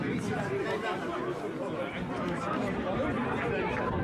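Several indistinct voices talking and calling over one another, chatter that never becomes clear words.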